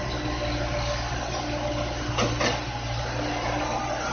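Komatsu PC70 excavator's diesel engine running steadily under working load, with a tone that comes and goes above the hum. A couple of short sharp knocks come about two and a half seconds in.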